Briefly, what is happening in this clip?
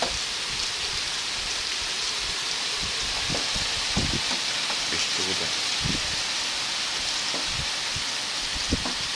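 Steady rain in a thunderstorm.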